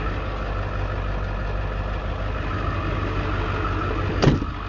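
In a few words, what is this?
diesel engine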